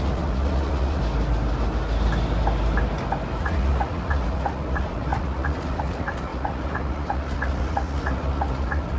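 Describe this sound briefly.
Cabin drone of a Scania K360iB coach cruising on a highway.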